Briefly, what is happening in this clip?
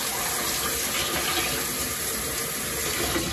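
Kitchen tap running hot water into the sink.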